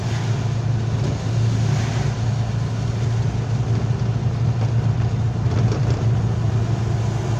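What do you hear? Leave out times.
Steady low drone of a vehicle's engine while driving on a wet road, under a hiss of tyres and spray.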